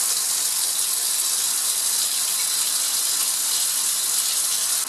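Steady rushing hiss of vacuum filtration: the vacuum drawing air and liquid through a fritted glass filter funnel into a filter flask.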